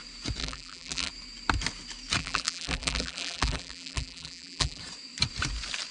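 A machete blade stabbing and scraping into forest soil while digging out a deep-set tuber: irregular dull knocks, roughly two a second.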